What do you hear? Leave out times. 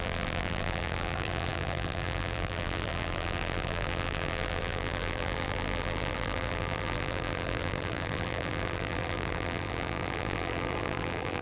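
White 4-155 tractor's diesel engine running steadily under load, driving a tractor-mounted snowblower that is throwing snow.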